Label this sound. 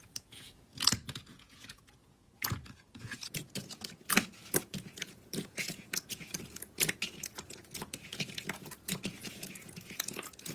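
slime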